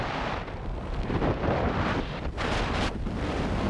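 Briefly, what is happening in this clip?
Wind buffeting a helmet camera's microphone during a descent under an open parachute canopy: a loud, continuous rush that swells and dips in uneven gusts.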